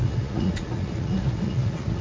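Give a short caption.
Steady low hum of a 3D printer running in the background, with a few sharp clicks as screws are backed out of a 3D-printed ABS camera bracket with a cordless drill-driver.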